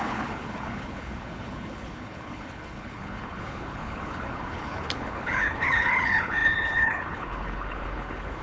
Binckhorst Mapping Project: Los Gallos. 12-02-2011/16:40h - Binckhorst Mapping Project: Los Gallos
Binckhorst Mapping Project: Los gallos
The Hague, The Netherlands, December 2011